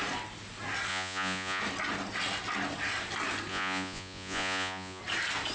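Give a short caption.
Cow being milked by hand.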